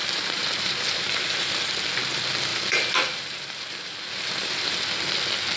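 Eggplant, minced pork and scallions sizzling in hot oil in a metal pot, a steady frying hiss. Two sharp clicks come a little after two and a half seconds in.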